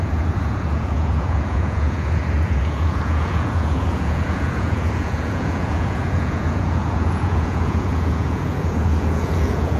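Street traffic noise: a steady low rumble of road traffic, with a slight swell in the middle of the stretch.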